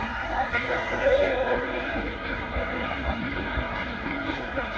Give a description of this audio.
Cortèges de voitures pour soutenir un candidat aux municipales CILAOS